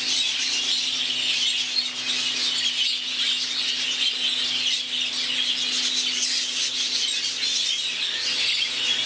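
A roomful of budgerigars chattering and warbling without a break, with a steady low hum underneath; the sound cuts out for a moment near the end.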